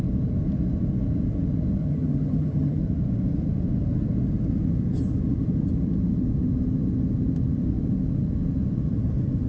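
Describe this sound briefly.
Steady cabin noise inside a Boeing 767-300 airliner: a low rumble of engines and airflow with faint thin whining tones above it.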